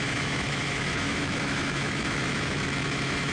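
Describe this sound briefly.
Airflow rush and motor noise picked up by a camera riding on a Multiplex Easy Star RC glider in flight.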